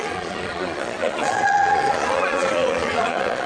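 Chatter: several people talking at once, their voices overlapping.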